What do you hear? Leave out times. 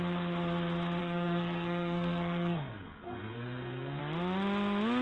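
RC model aircraft motor running close to the onboard camera.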